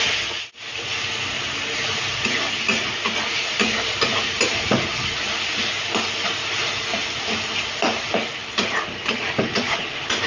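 Onion and capsicum masala frying in a metal kadhai with a little water added, sizzling steadily while a steel spatula stirs it, with frequent sharp clicks and scrapes of the spatula against the pan. The sizzle cuts out for an instant about half a second in.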